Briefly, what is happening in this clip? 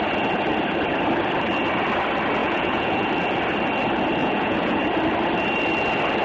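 Helicopter noise as heard from on board: a loud, unchanging drone with a thin high whine over it.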